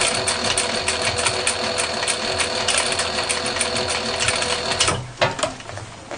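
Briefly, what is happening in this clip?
Industrial sewing machine stitching through quilted fabric in short runs.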